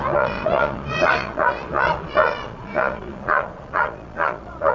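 A small dog barking over and over in short, high-pitched yaps, about two or three a second.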